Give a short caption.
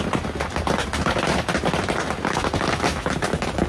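Rain falling on the fabric of a clear tent, heard from inside: a dense, irregular patter of drop ticks with no let-up.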